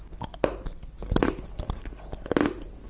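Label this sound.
chewing chalk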